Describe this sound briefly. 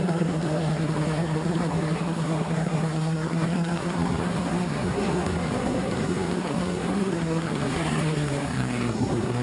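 Blade 350QX quadcopter's four brushless motors and propellers whining in flight, heard from the camera on its own mount.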